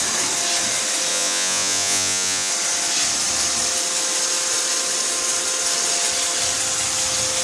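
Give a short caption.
iRobot Roomba robot vacuum running: a steady, even whirring hiss from its vacuum motor and brushes, with a faint steady hum underneath.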